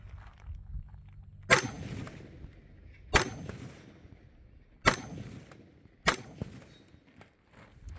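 VHS-2 bullpup rifle in 5.56 NATO fired four single shots, unevenly spaced about one to two seconds apart, each a sharp crack with a brief echo.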